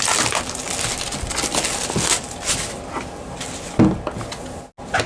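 Hands handling a sealed cardboard hockey card box: light rustling, scraping and small clicks, with a sharper knock about four seconds in.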